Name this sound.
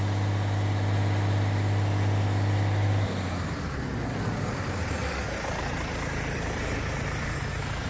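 truck engine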